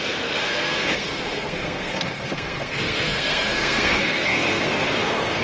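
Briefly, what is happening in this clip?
Motorcycle engine running loud and steady while riding.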